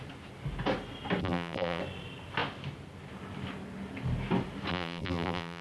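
Scattered light knocks and taps, about eight of them at uneven intervals.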